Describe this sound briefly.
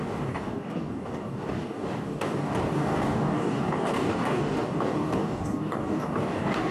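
Vintage subway trains running on elevated track, the steel wheels clicking over rail joints.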